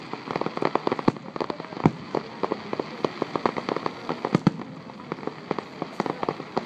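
Aerial fireworks bursting: a dense crackle of many small sharp pops from gold crackling stars, with a few louder bangs about one, two and four seconds in.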